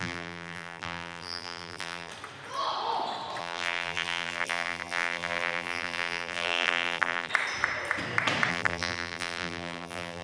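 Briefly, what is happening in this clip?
Table tennis balls clicking off bats and tables at several matches at once, an irregular, overlapping patter of sharp ticks that echoes in a large hall. Voices and chatter run underneath.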